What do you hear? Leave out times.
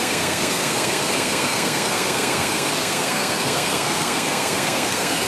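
Waterfall rushing steadily: an even hiss of falling water that never changes in level.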